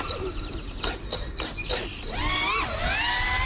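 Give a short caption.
Brushless motors and props of a 6S FPV freestyle quadcopter (Ethix Stout v3 motors) whining, the pitch leaping up in sharp throttle punches and sliding back down several times. Short bursts of rushing air noise come in between.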